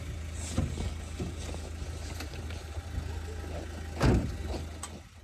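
Minivan engine idling steadily, with a vehicle door shutting with a loud thud about four seconds in.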